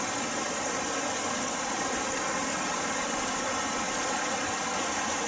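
Shallow mountain stream rushing over stones: a steady, even rush of water.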